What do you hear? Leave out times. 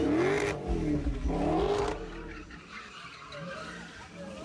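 Dodge Charger's V8 revving in surges while it spins donuts, its rear tyres squealing and skidding on the asphalt.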